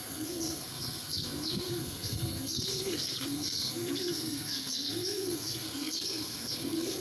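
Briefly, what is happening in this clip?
Birds calling: many small birds chirping in quick, high notes.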